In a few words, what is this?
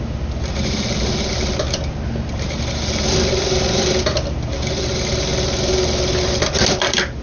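sewing machine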